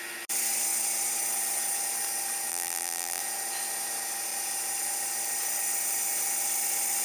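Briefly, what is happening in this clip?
Vacuum pump running steadily, a hum with a high hiss, holding vacuum on a bagged composite layup during resin infusion.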